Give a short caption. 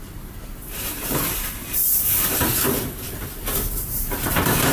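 A scouring pad scrubbing the soot-blackened bottom of a metal cooking pot: fast, even back-and-forth strokes with a gritty hiss.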